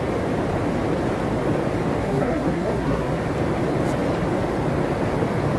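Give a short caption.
White-water rapids of a rocky stream rushing, a steady noise of water over stones.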